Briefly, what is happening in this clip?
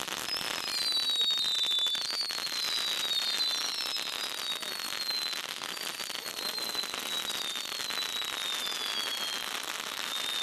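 Category 1 ground fountain firework burning: a steady loud hiss of spraying sparks, thick with fine crackling.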